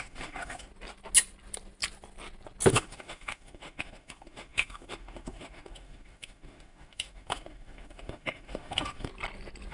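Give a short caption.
Close-miked chewing of a mouthful of shredded cabbage salad: many small crunches and wet mouth clicks.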